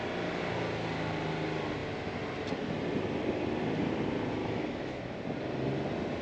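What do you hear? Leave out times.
A Jeep Wrangler JK's V6 engine working hard under throttle, its revs rising and falling in several swells as the Jeep pushes uphill through deep snow, over a steady hiss of the tyres churning snow.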